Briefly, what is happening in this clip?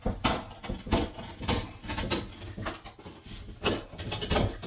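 Irregular scraping, clicking and cracking as the damaged skin of a hollow-core masonite door is cut and pried away around a hole.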